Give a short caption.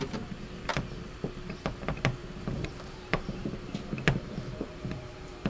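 Stylus clicking and scratching on a tablet screen during handwriting.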